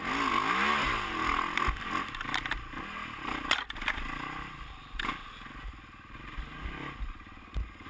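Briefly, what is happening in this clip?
Enduro dirt bike engine revving up and down as it is ridden over a rough, muddy trail, with knocks and rattles from the bumps.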